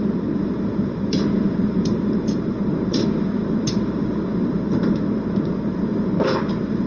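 Casino chips clicking as they are stacked and set down on a craps table layout: about seven short, sharp clicks, the loudest near the end, over a steady background hum.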